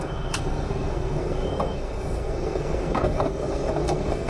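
Scooter riding through city traffic: its small engine runs steadily under way, over a continuous rumble of road and traffic noise.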